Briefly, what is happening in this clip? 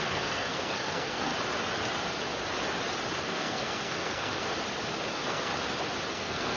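Small hot-spring cascade pouring over mineral-crusted rock into a thermal pool: a steady, even rush of falling and splashing water.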